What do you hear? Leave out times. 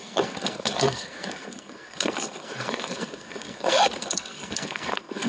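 Zipper of a fabric fishing backpack being pulled open and shut in several short strokes, with rustling and scraping as gear is rummaged through inside it.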